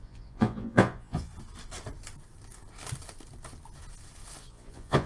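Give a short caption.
Plastic shrink-wrap being torn and crinkled off a cardboard hobby box.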